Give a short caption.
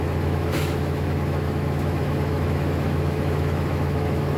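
Foley Belsaw circular sawmill running with a steady low drone.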